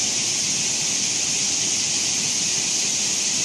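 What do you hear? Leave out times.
Courtallam Main Falls in flood, heavy water cascading over the rock into its pool: a steady, hissing rush with no breaks.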